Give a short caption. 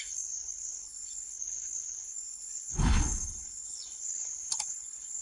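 Common gallinule calling: two runs of quick clucking notes, the first growing louder, over a steady high insect buzz.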